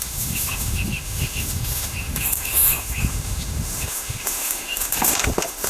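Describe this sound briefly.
Outdoor lakeside ambience: faint birds chirping over a steady hiss.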